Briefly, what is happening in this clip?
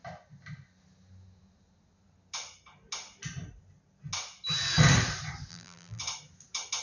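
Power drill driving a screw up into a ceiling beam.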